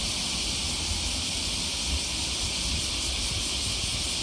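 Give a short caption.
A steady high-pitched hiss over a low rumble.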